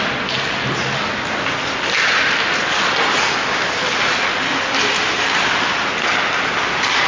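Ice hockey rink crowd noise: a steady din of applause and voices that swells about two seconds in, with a few sharp knocks.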